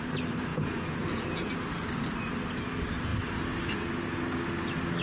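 Small birds chirping, with short high chirps scattered throughout over a low steady hum. A sharp knock sounds about half a second in from the fish finder's gimbal mounting bracket being handled and fitted together.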